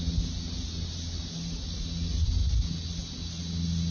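Steady high-pitched insect chorus over a low steady hum. A soft low bump comes near the start and a short cluster of low bumps a little past halfway.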